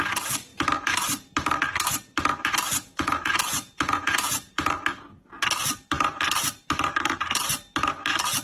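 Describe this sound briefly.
Small steel ball of a kinetic desk toy clattering round its bowl and rails.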